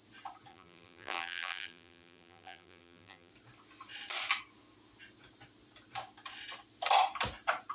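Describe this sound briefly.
Hands and a hand tool working a wall receptacle and its wires: irregular small clicks, scrapes and rattles of plastic and metal, a few sharper snaps among them, over a faint steady hum.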